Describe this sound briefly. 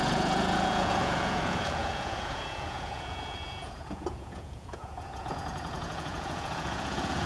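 Club Car DS golf cart's single-cylinder gas engine running as the cart pulls away and drives around, growing louder and fainter several times as it moves off and comes back.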